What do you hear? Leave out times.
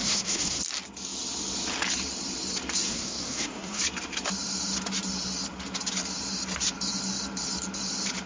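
Aerosol can of spray lacquer hissing in repeated bursts over a steady low hum, broken by many short clicks. A few abrupt cuts follow.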